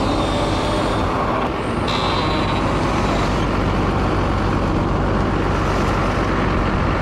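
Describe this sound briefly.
An engine running steadily, with a few short knocks on top.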